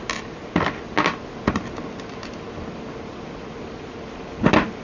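Small metal jewelry findings and tools being handled on a tabletop: a few light clicks and taps in the first two seconds, then one sharper knock near the end.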